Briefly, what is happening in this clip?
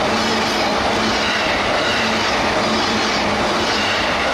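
JR East electric trains running past at speed on straight track.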